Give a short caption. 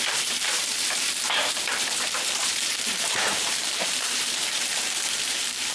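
Wide rice noodles sizzling in a hot nonstick frying pan, just dressed with dark soy sauce, with a steady hiss. A spatula stirs them, knocking sharply against the pan a few times.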